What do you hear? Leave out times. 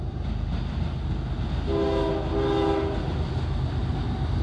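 Freight train tank cars rolling past with a low steady rumble.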